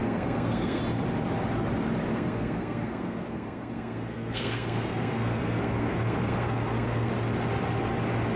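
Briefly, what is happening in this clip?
Diesel engine of an INKA CC 300 diesel-hydraulic locomotive running steadily with a low hum.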